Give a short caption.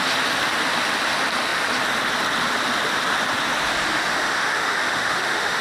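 Creek water running over rocks, a steady even rush.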